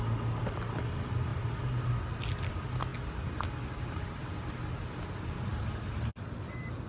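Car cabin noise while driving: a steady low rumble of engine and road, with a few small clicks and knocks.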